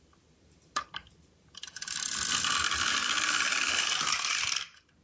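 Plastic toy dump truck running down a ramp, its toy drive gears whirring. There is a click about a second in, and the whir cuts off sharply near five seconds.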